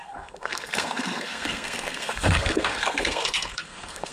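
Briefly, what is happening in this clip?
Light water splashing and dripping beside the boat.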